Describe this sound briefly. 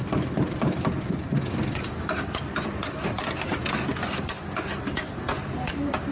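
Two metal spatulas chopping and scraping a freezing ice cream mix on a chilled steel cold plate: quick, irregular clacks of the blades striking the plate, with scraping in between.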